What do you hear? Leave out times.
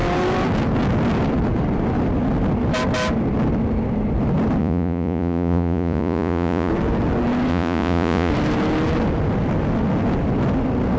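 Motorcycle engine running under a steady rush of noise, its pitch rising several times as it accelerates through the gears, with a few short horn beeps.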